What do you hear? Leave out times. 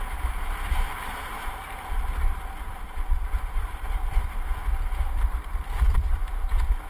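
Wind rumbling on the microphone of a riding mountain bike on a dirt trail.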